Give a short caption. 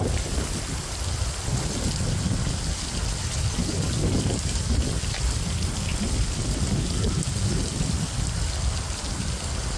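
Water from a fountain's jets splashing into its stone basin, a steady hiss of falling water, with wind rumbling on the microphone.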